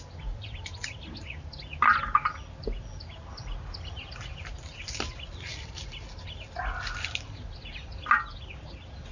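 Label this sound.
knife chopping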